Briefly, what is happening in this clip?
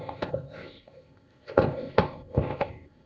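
A few light clicks and knocks with some rubbing as hands work a new rubber drive belt onto the pulleys of a Toyota 6602 sewing machine.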